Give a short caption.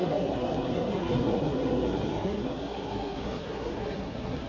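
Ocean surf breaking and washing up a sandy beach, a steady rush of foaming water that swells and eases as each wave comes in and draws back.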